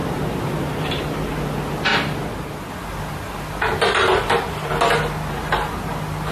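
Scattered light clicks and knocks from small hard parts being handled and fitted together, with a quick cluster of taps about four seconds in, over a steady low hum.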